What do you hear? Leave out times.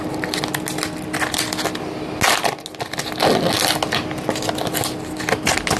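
Japanese Pokémon card booster pack's foil wrapper crinkling and tearing as it is worked open by hand.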